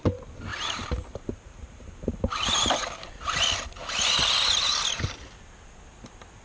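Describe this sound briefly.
1/18-scale ECX Torment RC short course truck's electric motor and gears whining in about four bursts of throttle, rising and falling in pitch as it climbs a dirt mound. Scattered sharp knocks in between.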